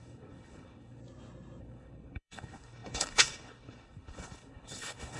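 Handling noise as the recording phone is carried and moved: a faint hum, then a few sharp knocks, one much louder than the rest, and scattered rustles.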